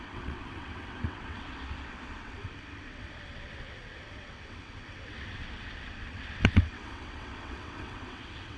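Wind buffeting the camera microphone in paraglider flight, a steady rush with low rumble. About two-thirds of the way through, two sharp knocks in quick succession.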